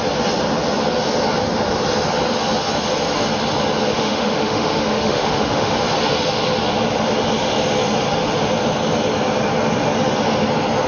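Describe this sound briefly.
MV-22 Osprey tiltrotor's two turboshaft engines running steadily on the ground with the proprotors turning: a loud, even turbine drone carrying several held tones, with no change in pitch or level.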